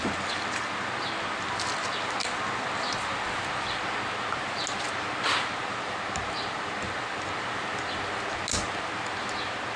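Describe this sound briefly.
Scattered sharp clicks and light taps of an Isuzu 4JA1 piston and its pin being handled and worked apart by hand, over a steady faint hiss.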